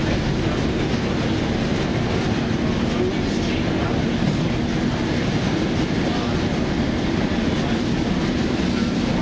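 PCC streetcar running along its track, a steady rumble of wheels on rails and running gear, heard from inside the cab.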